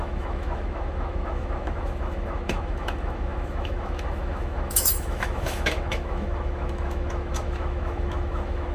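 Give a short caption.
Clicks and rattles of a small screwdriver and fingers working at the plastic housing and wiring connector of a vehicle cool box.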